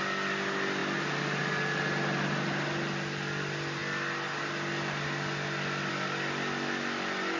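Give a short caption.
Large industrial thermoforming (vacuum-forming) machine running through its cycle, moving its clamp frame and platen.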